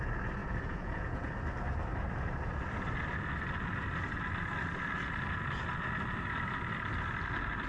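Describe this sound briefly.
00 gauge model train running on the track.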